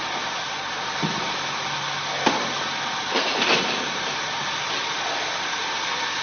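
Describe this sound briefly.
Steady hiss of a large kitchen with steam kettles, with a few sharp knocks and clanks of large aluminium cooking pots.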